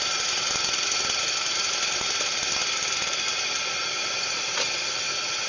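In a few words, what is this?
pressure lantern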